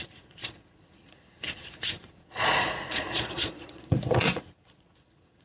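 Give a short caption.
Tarot cards being handled and shuffled.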